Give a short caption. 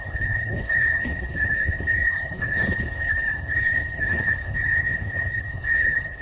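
Night insects.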